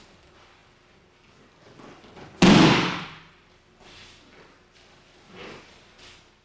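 An aikido partner thrown onto the dojo mat and landing in a breakfall: one loud slap about two and a half seconds in that dies away within half a second. A few softer thuds and scuffs follow.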